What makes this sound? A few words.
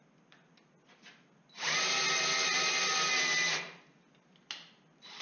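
cordless drill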